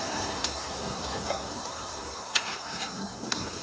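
Pork trotters sautéing with onion and ginger in a wide metal wok: a steady sizzle, with four sharp clinks of a metal ladle knocking against the pan as it stirs.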